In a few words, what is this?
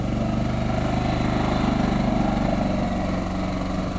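utility vehicle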